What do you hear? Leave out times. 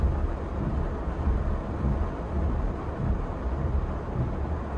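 Steady low rumble inside a Honda Brio's cabin, from the car's engine running and the noise of the moving car.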